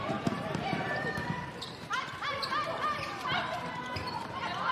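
Court sound of an indoor handball match: the ball bouncing on the hall floor and players' shoes squeaking in short chirps, with voices in the hall.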